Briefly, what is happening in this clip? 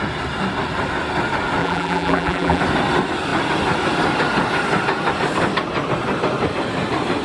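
Hunslet Austerity 0-6-0 saddle-tank steam locomotive running light past at a walking pace.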